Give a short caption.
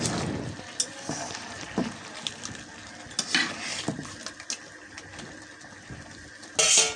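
Crab and bottle gourd curry simmering with a soft sizzling hiss in a metal karahi while a spatula stirs it, with scrapes and a few sharp clinks of the spatula against the pan.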